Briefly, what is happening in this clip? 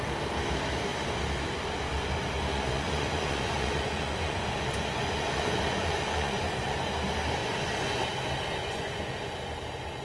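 Bombardier Traxx class 186 electric locomotive pulling out of an underground station.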